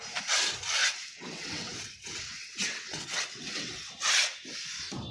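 Plastering tool scraping over wet sand-cement mortar on a wall in a series of short, irregular strokes.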